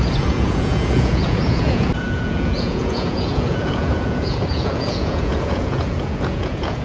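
Outdoor street ambience: a steady low rumble with short bird chirps scattered through it, and a run of light clicks near the end.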